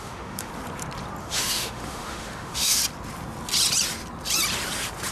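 Carp sling being opened on an unhooking mat: its zip and nylon fabric make four short rustling, zipping sounds, about a second apart.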